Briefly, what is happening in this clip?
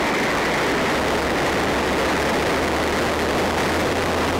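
Wind rushing over the microphone of a rider speeding down a long steel-cable zip line.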